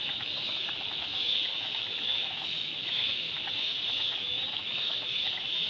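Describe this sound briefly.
Steady night chorus of calling frogs over trickling floodwater.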